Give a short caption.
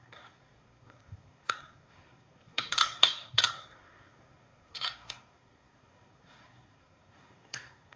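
A metal spoon scraping thick paste out of a stone mortar and clinking against the rim of a glass jar, in short irregular clusters of clicks and scrapes.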